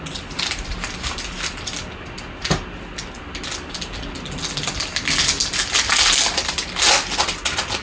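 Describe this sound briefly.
Foil trading-card pack wrappers crinkling and crackling as the packs are handled, with scattered sharp taps and clicks.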